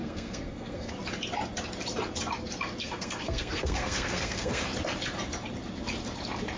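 Two dogs eating soft homemade food from plastic slow-feeder bowls: faint wet smacking and chewing clicks, with two soft thumps around the middle.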